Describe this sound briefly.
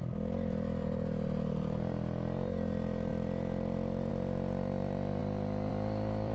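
Small motorbike engine running under load, pulling up a snowy slope at low, steady speed.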